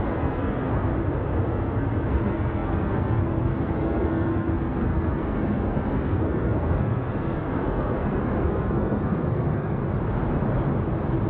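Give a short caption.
Airbus A380-842's four Rolls-Royce Trent 900 turbofans at takeoff thrust: steady, loud jet engine noise as the airliner rolls down the runway, lifts off and climbs away.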